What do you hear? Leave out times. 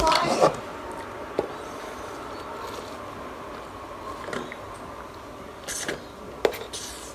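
A few murmured words.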